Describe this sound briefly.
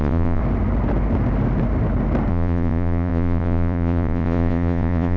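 Honda Africa Twin CRF1000's parallel-twin engine running as the motorcycle is ridden.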